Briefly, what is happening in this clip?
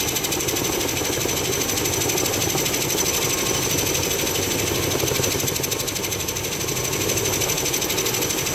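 Helicopter running close by: a steady, rapid rotor chop with a thin high whine over it.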